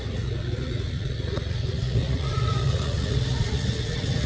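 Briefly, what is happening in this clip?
A steady low engine rumble, like a motor vehicle running.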